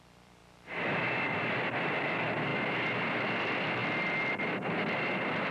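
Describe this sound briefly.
Jet aircraft engines running.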